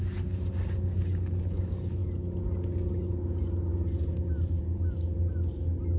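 Steady low engine hum with a few short, faint bird chirps in the second half.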